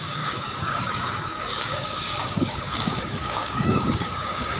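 Mobile crane running at a steel-frame construction site: a steady mechanical noise with a faint high whine through it, and a couple of low knocks in the middle.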